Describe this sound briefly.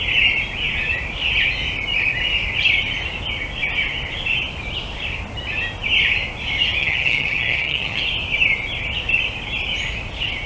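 Dense, unbroken chatter of many birds calling at once, with a faint low rumble underneath.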